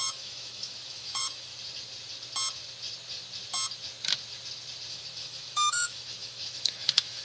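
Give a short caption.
Brushless motor beeping as a Swordfish 240 HV speed controller drives it: its power-up and throttle-setup beep sequence.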